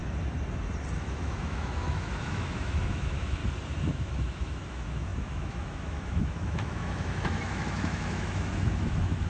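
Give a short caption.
Boxcars of a freight train rolling over the crossing, with a steady tone from the wheels.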